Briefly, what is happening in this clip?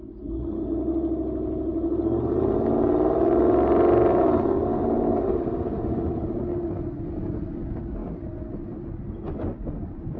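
Exhaust note of a 2019 Ford F-150 through a Corsa cat-back exhaust, with the stock resonator still in place, heard near the dual tips.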